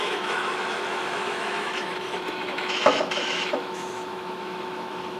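Baxter robot arm's joint motors whirring as the arm swings across the workbench, over a steady hum. A single sharp clack about two and a half seconds in.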